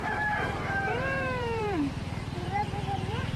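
Baby monkey calling in high, thin cries: a few short calls, then one long call that falls in pitch about one and a half seconds in, and softer, lower calls near the end.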